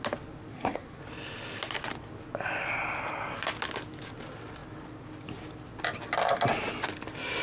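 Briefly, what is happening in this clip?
Scattered sharp clicks and taps.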